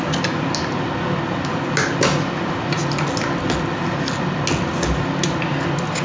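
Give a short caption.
Clicks of a plastic hand-soap pump bottle being pressed.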